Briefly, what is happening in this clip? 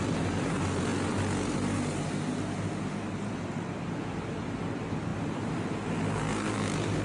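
Clone-class racing karts' single-cylinder four-stroke engines running at race speed inside a hall. Karts pass the fence one after another.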